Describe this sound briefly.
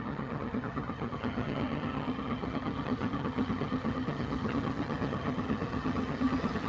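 BR Standard Class 4MT 4-6-0 steam locomotive working a passenger train, its exhaust beats coming fast and steadily louder as it approaches. A few short rising-and-falling tones recur above it now and then.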